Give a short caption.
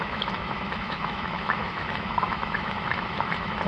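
Pot of tomato, pepper and feta sauce simmering, with a steady hiss and many small irregular pops and bubbles.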